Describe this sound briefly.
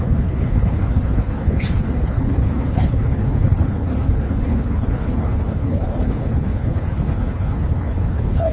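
Steady low rumble of outdoor city ambience.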